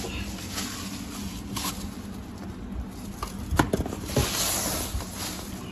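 Wood-shaving bedding rustling and scraping as a hand covered with a plastic bag scoops and spreads it, with a louder cluster of scrapes about three to four seconds in.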